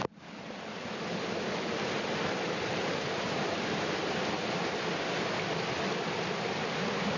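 Small waterfall: water rushing steadily as it pours from a rock pool over a mossy ledge. The sound cuts out abruptly under half a second in and swells back over the next second.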